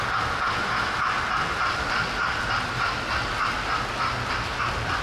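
Model train of Pullman coaches running on the layout's track, its wheels clicking regularly over the rail joints a little under twice a second, under a low steady hum.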